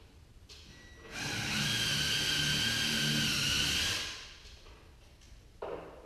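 A power drill runs steadily for about three seconds, most likely driving a fastener into the torsion-spring hardware above the door. Two short knocks follow near the end.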